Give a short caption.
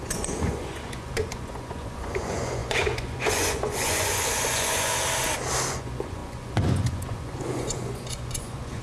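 Cordless drill-driver running in several bursts, backing out the socket cap screws that hold the exhaust housing on a Super 7R floor edger.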